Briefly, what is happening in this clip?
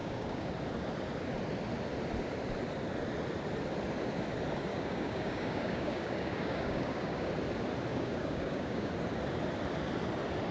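Rushing water, an even steady noise that grows slowly louder.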